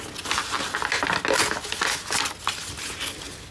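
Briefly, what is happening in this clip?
Paper being handled and torn by hand: irregular bursts of rustling and tearing of thin paper and embossed paper, with softer rubbing and sliding of sheets between them.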